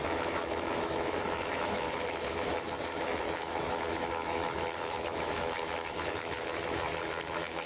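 Bell 206 JetRanger helicopter hovering low, its turbine and two-bladed rotor running loud and steady.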